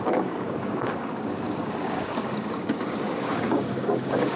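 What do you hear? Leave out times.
Wind and water sounds aboard a sailboat moving over calm sea.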